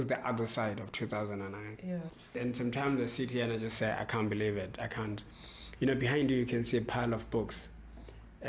Amakhosi Cultural Centre, Makokoba, Bulawayo, Zimbabwe - Empty archives...
… the same counts for books published in the country, Cont continues… “what are we doing…?! … we are not capturing our own footsteps for future generations…”
29 October 2012